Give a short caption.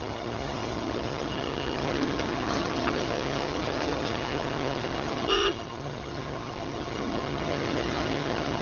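Steady street-traffic and running noise heard from inside a moving city bus.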